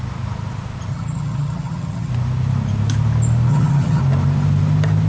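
A vehicle engine running with a low, steady hum that slowly grows louder and slightly higher in pitch, then eases off near the end, with a couple of faint clicks.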